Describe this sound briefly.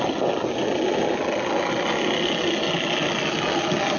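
Model trains running on layout track, a continuous fast mechanical rattle of small motors and wheels.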